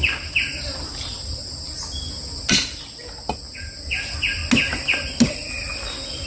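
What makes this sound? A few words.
birds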